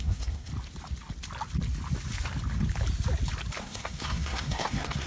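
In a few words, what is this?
water splashing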